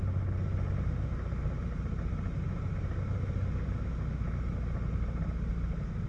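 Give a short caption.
Light aircraft's piston engine and propeller droning steadily inside the cockpit on final approach. The engine note shifts a few times.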